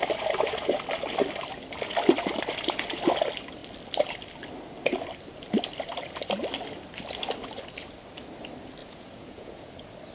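Hooked trout splashing at the surface of a shallow stream as it is drawn in on the line: a run of irregular splashes and gurgles that starts suddenly and dies down over the last couple of seconds.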